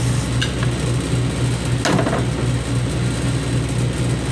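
Shoe-finishing machine's motor running with a steady hum as its brush wheel spins. Wax is pressed briefly against the spinning brush with a short hiss, at the start and again near the end. There is one sharp knock about one and a half seconds in.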